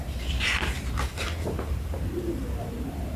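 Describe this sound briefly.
Paper pages of a picture book being handled and turned.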